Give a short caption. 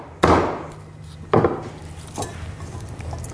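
Heavy cleaver chopping fried chicken pieces on a thick log-round wooden chopping block.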